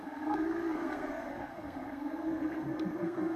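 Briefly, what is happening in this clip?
Underwater pool sound picked up by a submerged camera: a constant wavering hum that drifts up and down in pitch, with scattered clicks and knocks.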